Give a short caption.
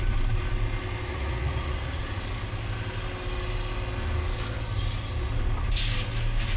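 An excavator's engine running steadily, heard from inside the cab, with bursts of stones clattering and rattling as the bucket scoops and tips rubble.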